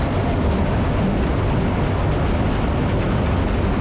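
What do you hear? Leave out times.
Crushed limestone pouring from the discharge of a Metso 130 jaw crusher onto the conveyor belt beneath it, with the crusher running: a loud, steady, dense rumble of falling rock.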